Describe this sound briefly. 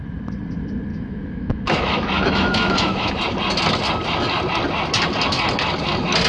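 M29C Weasel tracked carrier's Studebaker six-cylinder engine running as the vehicle crawls down off a trailer, its steel tracks clattering and knocking over the trailer deck and ramps, with a wavering squeal.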